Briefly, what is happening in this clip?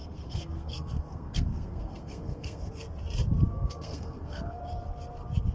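Steel shovel scraping and chopping through a sand-and-cement mix on sandy ground, in repeated short strokes, with a few dull thumps.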